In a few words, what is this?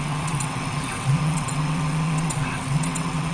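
computer mouse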